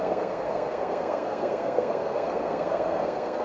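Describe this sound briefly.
Small, shallow rocky stream running over a riffle: a steady, even rush of water.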